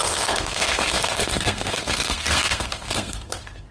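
Clear plastic strip bags of diamond painting drills crinkling as they are handled, a run of irregular crackles that stops shortly before the end.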